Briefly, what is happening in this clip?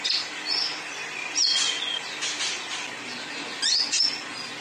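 Young male sunbird singing in a cage.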